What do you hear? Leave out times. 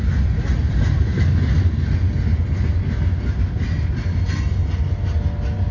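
Freight cars rolling past at close range, with a steady low rumble of steel wheels on rail.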